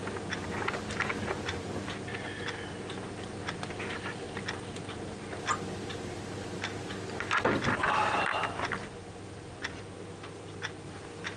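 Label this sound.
clock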